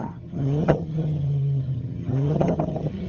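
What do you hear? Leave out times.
Audi RS4 with a Tubi exhaust heard from inside the cabin, its engine note rising steadily as it accelerates.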